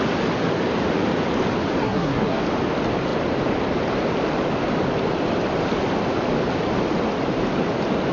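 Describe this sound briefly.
Fast, shallow river riffle rushing steadily over stones, heard loud and close with the microphone just above the broken water.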